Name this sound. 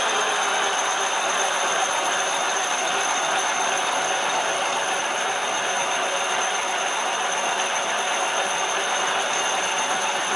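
concrete grinder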